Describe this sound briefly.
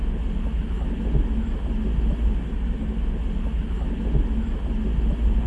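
Steady low rumble and hum of a large ferry's engines, with a noisy wash over it.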